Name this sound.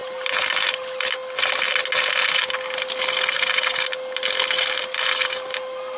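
hand plane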